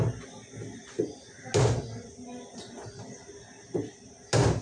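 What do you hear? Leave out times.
Large kitchen knife hacking into a very hard whole pumpkin.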